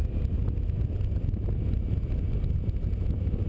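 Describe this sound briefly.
Steady wind rumble and road noise from a Honda Gold Wing touring motorcycle cruising along a highway, with wind buffeting a camera mounted on the bike.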